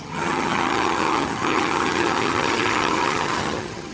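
Off-road 4x4's engine revving hard under load, its pitch climbing over the first second and then holding high, with a loud exhaust roar. The sound fades out near the end.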